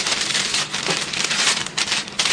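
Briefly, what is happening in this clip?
Wrapping crinkling and rustling in irregular bursts as a handbag is pulled out of it by hand.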